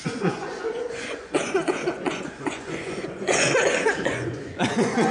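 A group of young people laughing together in uneven, overlapping bursts. It breaks out suddenly and is loudest about midway and again near the end.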